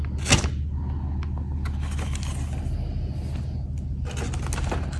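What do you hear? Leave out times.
Small clicks and crinkly handling noises.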